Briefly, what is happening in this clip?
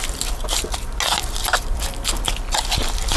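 A fork stirring and mashing crushed tinned pineapple with sugar and spice in a wooden bowl: irregular wet squelches and sharp clicks as the fork knocks against the bowl.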